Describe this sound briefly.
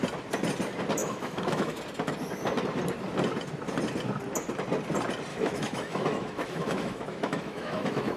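Steel wheels of vintage passenger coaches rolling slowly past close by, clicking steadily over the rail joints.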